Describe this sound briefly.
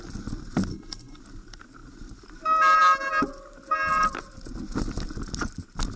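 Specialized Stumpjumper 6Fattie mountain bike riding fast over rock, roots and wet leaves, heard through a bike-mounted camera: a steady low rumble of the wide plus-size tyres with frequent knocks and rattles from the bike.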